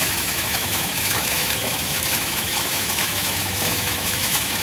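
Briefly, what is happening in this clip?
Small garden fountain splashing: a steady, continuous rush of falling water.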